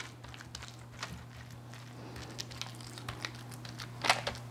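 Parchment paper crinkling and rustling while a wooden spoon presses and spreads a soft zucchini-and-cheese dough across it, in irregular short scrapes, with a louder cluster of crinkles about four seconds in.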